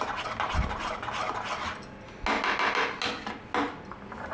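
Spoon stirring thick buckwheat-flour batter in a bowl, a soft wet scraping. About halfway through, a quick run of about six clicks of the spoon against the bowl, and one more click shortly after.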